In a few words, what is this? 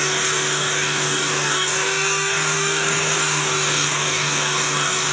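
angle grinder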